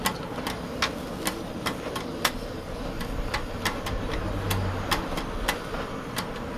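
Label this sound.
gas torch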